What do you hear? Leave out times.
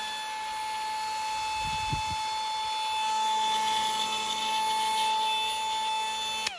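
Kobalt brushless cordless die grinder: a few clicks and knocks as the battery is fitted.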